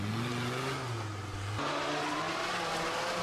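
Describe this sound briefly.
Mercedes-Benz G-Class 300 GD's naturally aspirated three-litre five-cylinder diesel revving up sharply and held at high revs under load as the 4x4 works through a steep off-road obstacle.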